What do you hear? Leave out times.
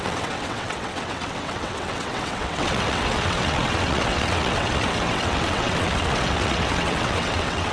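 Matchbox-making machinery running with a loud, dense, continuous clatter.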